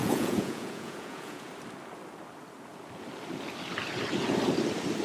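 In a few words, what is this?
waves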